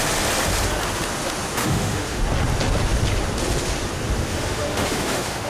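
Recreated beach-landing battle ambience: heavy surf and wind in a dense, loud wash, with men's voices shouting in the distance and an occasional gunshot, about one and a half seconds in.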